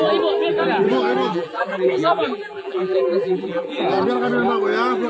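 A crowd of voices talking and calling out over one another, with one voice holding a long, steady wailing cry through much of it: the grief of the family as the body is brought in.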